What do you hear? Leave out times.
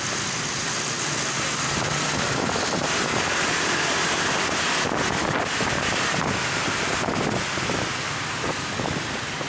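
Wind rushing and buffeting over the microphone of a camera on a moving motorcycle, with motorbike and car traffic underneath.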